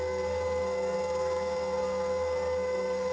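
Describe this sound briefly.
RC helicopter's motor and rotor heard from its onboard camera.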